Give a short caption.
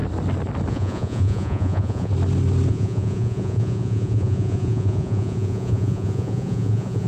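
A tow boat's engine running at speed, pulling a water-skier, under heavy wind rushing over the microphone.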